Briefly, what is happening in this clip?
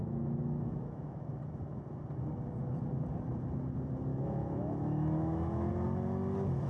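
Chevrolet Camaro ZL1 1LE's supercharged 6.2-litre V8 under hard acceleration on a race track. The engine note climbs in pitch several times, and each climb breaks off sharply as the driver shifts up or lifts.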